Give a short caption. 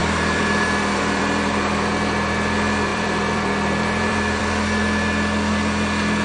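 1960 Hoover Convertible Model 31 upright vacuum cleaner running steadily.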